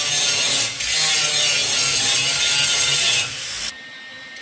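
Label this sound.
welder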